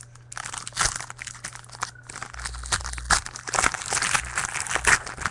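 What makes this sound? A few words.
card pack wrapper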